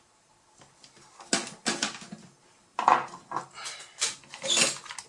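Metal hand tools handled on a workbench: after a quiet start, a run of irregular clatters, knocks and scrapes as the soldering iron is set down and the desoldering pump is picked up.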